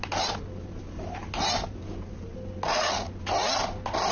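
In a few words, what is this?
cat scratching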